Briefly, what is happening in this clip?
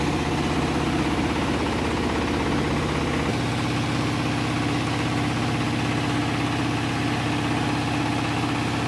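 Stationary engine driving a rice milling machine, running steadily under load as grain is hulled and milled. The hum holds steady.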